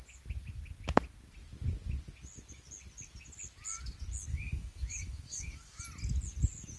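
Small birds chirping and calling, many short repeated notes starting about two and a half seconds in, over a low, uneven rumble and a couple of sharp clicks early on.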